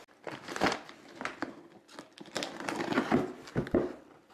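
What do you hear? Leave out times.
Cardboard shipping box being cut open with a Cold Steel Holdout folding knife: the blade slicing packing tape and cardboard, with plastic and cardboard crinkling and rustling.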